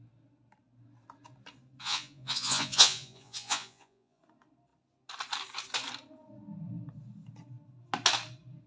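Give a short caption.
Cardboard tablet boxes and a foil blister strip being handled and shifted about.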